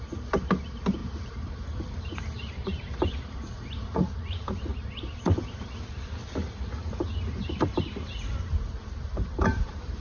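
Honeybees buzzing around an open hive and package box, with scattered light knocks and clicks as the wooden bee package is handled; the loudest knock comes about five seconds in.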